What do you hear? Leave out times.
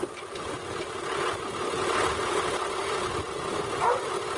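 Tractor engine idling steadily.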